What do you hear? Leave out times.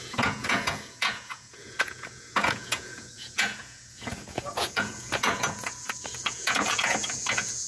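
Irregular metallic clicks and clinks of an open-end wrench working a steering bracket bolt on a Cub Cadet GTX1054 mower, turned a little at a time in a cramped spot, with a steady high insect chorus behind.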